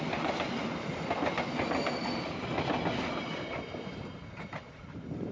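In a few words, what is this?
passenger train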